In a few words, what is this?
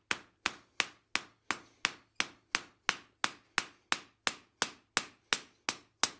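hammer on anvil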